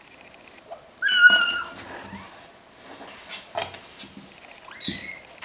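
Kitten mewing: one loud, high meow about half a second in, and a shorter rising meow near the end, with soft rustling and scratching in the box between.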